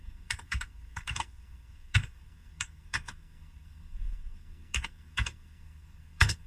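Keys on a Commodore Plus/4 keyboard being typed, about a dozen separate clicks at an uneven pace as a disk load command is entered. A louder final key press comes near the end.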